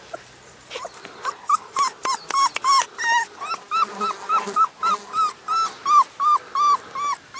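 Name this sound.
puppy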